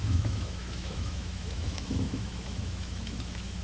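Meeting-room noise with no speech: a steady low electrical hum in the recording, with low rumbles and thumps and a few faint clicks as people move about the stage.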